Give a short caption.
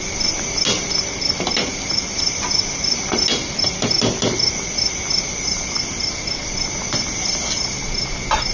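Crickets chirping steadily in the background.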